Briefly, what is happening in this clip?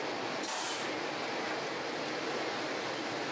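Steady running noise of a train heard inside the driver's cab at speed.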